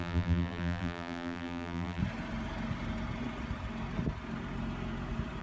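Steady low hum of a vehicle engine idling, with one soft knock about four seconds in.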